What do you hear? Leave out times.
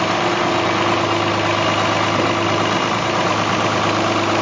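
Case 850G crawler dozer's diesel engine running steadily, its note shifting at times as the blade is raised and angled.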